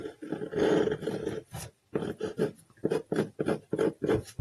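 Ballpoint pen drawing on a sheet of paper laid on a table: a run of short scratchy strokes, about four or five a second from about two seconds in.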